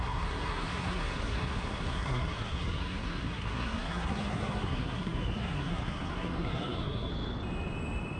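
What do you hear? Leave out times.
Wind rushing over the microphone and road noise while riding an Aprilia SR150 scooter at steady speed.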